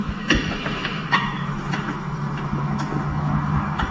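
Sparse light metallic clicks of an Allen wrench and socket working the clutch weight bolts on a UTV's primary clutch: two sharper clicks about half a second and one and a half seconds in, then a few fainter ones, over a faint steady low hum.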